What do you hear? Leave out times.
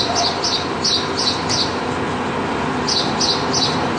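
House sparrow chirping.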